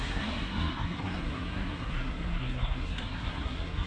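A steady low engine rumble under continuous outdoor background noise.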